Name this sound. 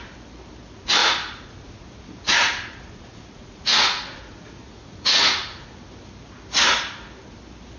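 breathing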